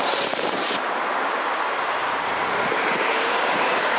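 A steam-hauled train passes with clicking wheels and hissing steam, then cuts off abruptly about a second in. After that comes a steady rushing noise like wind on the microphone by the line.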